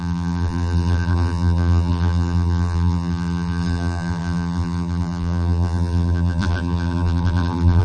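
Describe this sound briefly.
Heavy diesel engines of a Case IH 620 Quadtrac tractor and a John Deere 200C LC excavator running steadily under load while the tractor pulls a dirt scraper as it fills.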